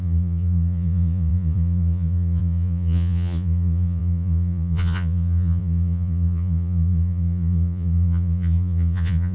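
A steady low hum, with a few soft, scattered clicks and taps of a small plastic feeding spoon against a plastic baby doll's mouth.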